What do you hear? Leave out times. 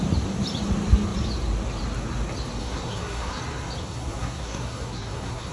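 Eastern gray squirrel gnawing on a peanut.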